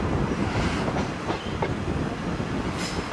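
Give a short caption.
Inside a KiHa 200 diesel railcar running along the line: a steady rumble of wheels and running gear, with scattered clicks from the rail joints and a few faint, brief wheel squeals.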